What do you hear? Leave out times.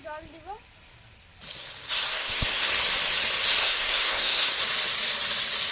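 Vegetables sizzling in hot oil in an iron wok, a loud, steady hiss.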